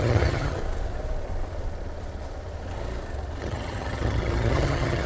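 Hero XPulse 200 motorcycle engine running while it is ridden over a rough dirt trail, its note rising and falling with the throttle. Heavy wind rumble on the microphone swells twice.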